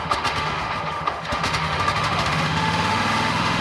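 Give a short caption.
Mitsubishi 8 hp single-cylinder engine on a hammer knife mower running steadily on its freshly cleaned carburetor while the carburetor is adjusted with a screwdriver.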